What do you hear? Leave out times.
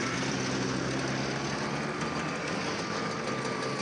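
A long procession of Vespa and Lambretta scooters riding past one after another, their small engines buzzing and overlapping, with each machine's pitch rising and falling as it goes by.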